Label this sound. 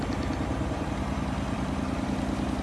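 engine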